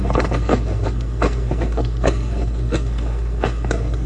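Razor blade shaving the cut edge of a plastic dirt bike panel: a run of short, irregular scrapes and clicks, a few a second, over a steady low hum.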